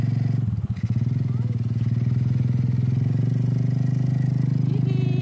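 Small motorcycle engine running steadily under way, with a brief dip and unevenness about half a second in.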